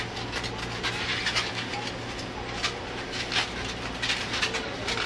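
Latex modelling balloons squeaking and rubbing in a run of short, irregular crackles as they are twisted into a balloon hat, over the steady low hum of a moving metro train.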